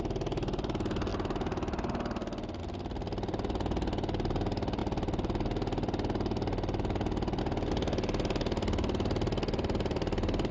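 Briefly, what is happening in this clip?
Small Yamaha-badged single-cylinder petrol engine driving a longtail propeller shaft, running steadily with the boat under way.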